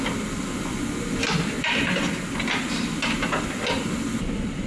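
Scattered metal clinks and knocks, the loudest about one and a half seconds in, from a pry bar and hand tools worked against the front differential's mounting bushing and bolt on a 2005 Toyota Tundra, levering the stuck differential to free it.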